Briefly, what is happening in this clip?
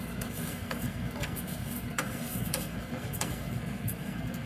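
Wooden spatula stirring and scraping roasting broken wheat and moong dal in a steel pressure cooker, with scattered light clicks.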